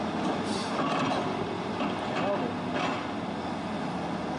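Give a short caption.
Log loader's diesel engine running steadily under load as its grapple handles logs.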